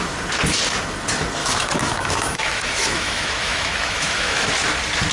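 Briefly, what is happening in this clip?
Scattered light knocks, clicks and shuffles of a person moving about between lifts.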